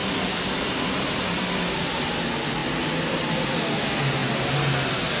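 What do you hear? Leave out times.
Turbocharged diesel super stock pulling tractor on a full-throttle pull under load.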